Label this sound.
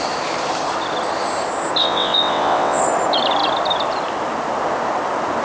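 bird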